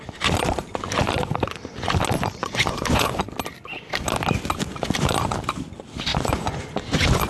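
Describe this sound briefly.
Knife whittling a wooden stick: repeated short scraping strokes at an uneven pace.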